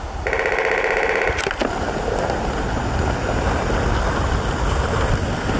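Male Eurasian three-toed woodpecker drumming on a fir trunk: a single rapid roll lasting about a second, starting a little under half a second in, over a steady low rumble.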